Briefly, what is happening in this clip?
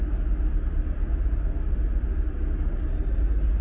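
Steady low rumble of a ferry's engines and machinery.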